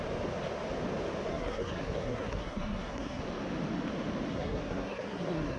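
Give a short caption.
Water rushing down a dam spillway: a steady, unbroken rushing noise.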